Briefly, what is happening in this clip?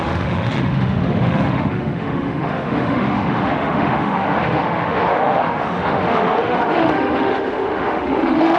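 F-16 Fighting Falcon jet engine noise, loud and continuous as the fighter flies its demonstration passes.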